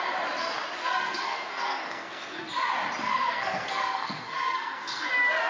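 Live basketball play in a gym: the ball bouncing on the hardwood court, sneakers squeaking in short high chirps, and crowd voices echoing in the hall.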